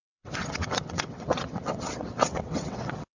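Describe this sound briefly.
Clear plastic tubing being handled on a cutting mat.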